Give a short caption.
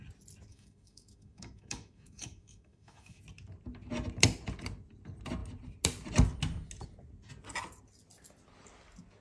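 Small plastic and metal clicks, taps and scrapes as a replacement pinch roller is fitted onto its arm in the tape mechanism of a Technics RS-TR474M2 cassette deck. A few sharper clicks stand out.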